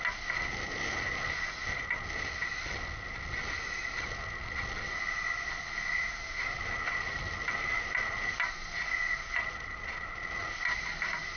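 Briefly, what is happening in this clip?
Sound picked up by a small camera riding on a two-stage high-power rocket in flight: a steady high whine with a soft rush of air beneath it, broken by irregular sharp clicks and knocks from the airframe.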